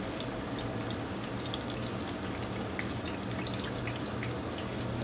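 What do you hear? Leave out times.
Egg rolls deep-frying in a pot of hot oil, the oil sizzling steadily with fine crackles.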